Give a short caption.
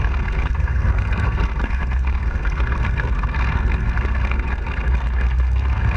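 ATV engine running steadily at riding speed, heard on board the quad, with no pauses or changes in pace.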